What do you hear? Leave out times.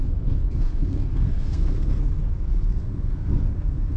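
Camper van cabin noise while driving on a sandy dirt track: steady low engine and tyre rumble, with occasional brief knocks and rattles.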